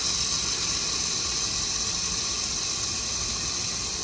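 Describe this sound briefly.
Fidget spinner held close by the fingertips, its ball bearing spinning freely with a faint steady whirring hiss that eases off slightly as it slows.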